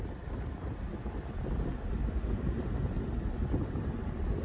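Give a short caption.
Wind and road noise inside a moving car: a loud, steady low rumble with wind buffeting the microphone.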